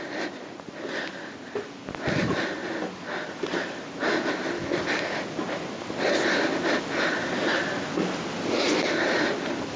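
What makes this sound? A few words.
breathing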